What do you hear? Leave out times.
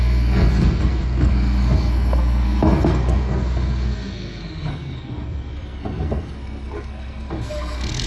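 Mack rear-loader garbage truck's diesel engine running at idle, with sharp metal clanks as cans are banged against the hopper.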